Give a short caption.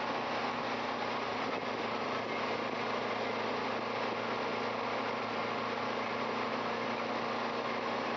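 Arctic Cat 700 TRV ATV's single-cylinder engine running steadily under way on a dirt trail, heard from the rider's seat.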